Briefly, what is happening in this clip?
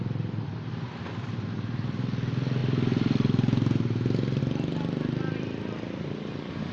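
Small motorcycle engines running close by in slow street traffic.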